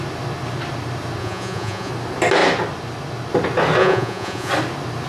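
A few brief rustles and knocks of fabric and tools being handled on a table, the loudest and sharpest about two seconds in, then a few softer ones, over a low steady hum.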